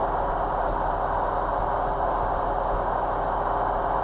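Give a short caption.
Steady drone of a light aircraft's piston engine, propeller and rushing air inside the cockpit in flight, with a faint steady hum running through it.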